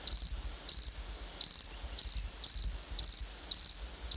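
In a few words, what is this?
insect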